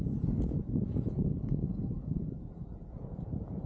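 Wind buffeting the camera's microphone as a skier descends a groomed run, a ragged low rumble with the skis sliding on the snow underneath; it eases a little about three seconds in.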